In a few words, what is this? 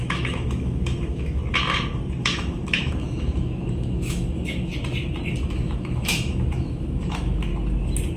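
plastic toys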